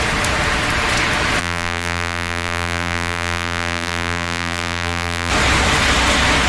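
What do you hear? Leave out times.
Steady rain falling, an even hiss with scattered sharp ticks of drops striking close by, over a low rumble.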